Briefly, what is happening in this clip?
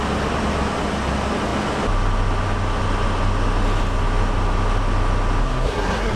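A 2008 International BE200 school bus driving, heard from inside the cabin: a steady engine drone over road noise, the engine note stepping to a new pitch a few times.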